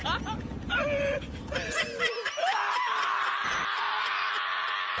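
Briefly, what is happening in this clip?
Shiba Inu screaming while restrained and having its paw handled: short wavering cries.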